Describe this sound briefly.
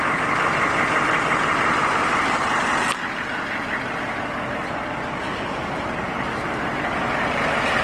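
The 6.5-litre turbo-diesel V8 of a 1997 Chevrolet Silverado 3500HD tow truck idling steadily.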